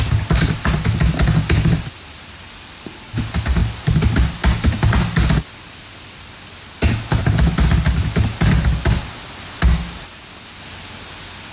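Typing on a keyboard: three quick runs of keystrokes with short pauses between, then one single harder keystroke near the end.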